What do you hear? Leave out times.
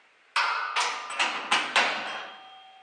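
A spanner knocking on the steel of a Lambretta scooter's front fork link.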